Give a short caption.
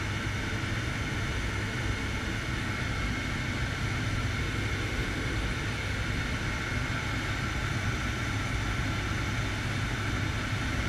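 Air Tractor 502's Pratt & Whitney PT6A turboprop and propeller running steadily in flight, heard from inside the cockpit: a constant drone with a high turbine whine over a low propeller hum.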